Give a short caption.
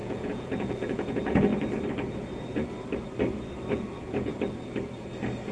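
Fireworks bursting and crackling, heard muffled through an office window as a rapid, irregular run of pops and bangs.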